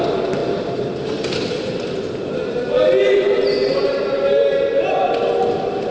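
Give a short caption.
Basketball bouncing on a wooden court, with scattered knocks and indistinct shouted voices that echo in a large sports hall.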